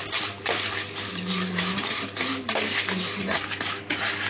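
Plastic spoon stirring and scraping damp fish-bait powder in a plastic bowl, in quick repeated strokes: the bait mix is being worked together after hot water has been added.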